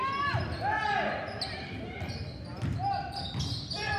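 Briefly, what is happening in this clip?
Basketball dribbled on a hardwood gym floor during a game, amid indistinct shouting from players and spectators, echoing in a large gym.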